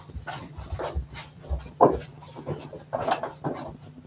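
A dog whining and panting, restless to be let outside, mixed with short irregular knocks and thumps of someone getting up and moving about; the sharpest knock comes about halfway through.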